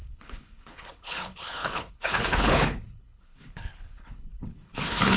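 A power drill running in three short bursts, each under a second, with a few knocks before the first.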